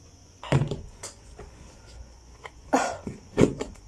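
Plastic rice storage container's snap-on lid being unclipped and pulled off: a few sharp plastic clicks and knocks, with a brief rustle about three seconds in.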